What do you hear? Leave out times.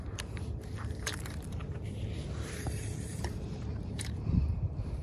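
Scraping and crunching handling noise over a steady low rumble.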